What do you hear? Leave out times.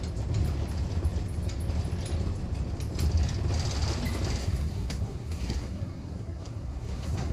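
Inside a moving city bus: steady low rumble of the bus's engine and tyres on the road, with scattered light clicks and rattles from the cabin fittings.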